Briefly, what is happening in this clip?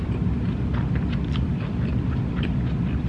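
A person chewing a mouthful of taco with her mouth closed: irregular small clicks of chewing over a steady low hum.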